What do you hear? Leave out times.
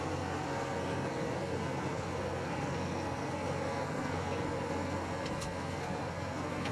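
Jenz HEM 561 Z wood chipper and the tractor driving it, running steadily and heard from inside the tractor cab, with a loud, even machine drone.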